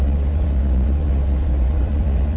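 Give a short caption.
A steady low rumble with a haze of background noise.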